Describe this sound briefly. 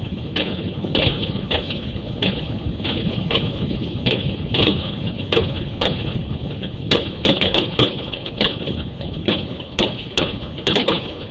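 Distant fireworks going off.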